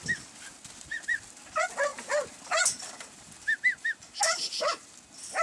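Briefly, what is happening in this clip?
Working dog barking repeatedly in short, irregular bursts of sharp, high yelps to push a yard of sheep.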